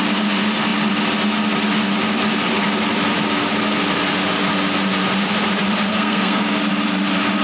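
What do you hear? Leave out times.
Sunrise SM-D50 anti-smog gun running, its fan blowing water mist. The sound is a loud, steady hum mixed with a dense rushing of air and spray.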